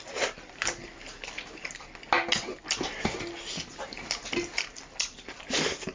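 Close-miked eating over a meal of rice and roast chicken wings: chewing and lip smacking with irregular sharp clinks of plates and utensils.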